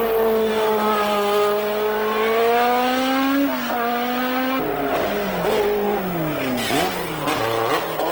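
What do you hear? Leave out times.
Single-seater racing car engine revving hard as it accelerates through the gears, its pitch climbing and dropping back at each upshift.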